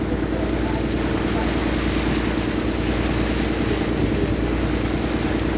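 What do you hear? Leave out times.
Small fishing boat's outboard motor running steadily at cruising speed, an even drone.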